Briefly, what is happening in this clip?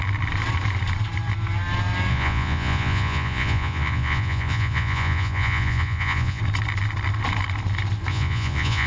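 Rally car running hard, heard from inside the cockpit: a loud, steady low drone of engine and road noise.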